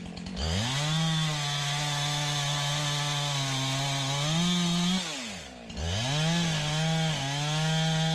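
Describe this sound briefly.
Husqvarna two-stroke chainsaw bucking logs into rounds.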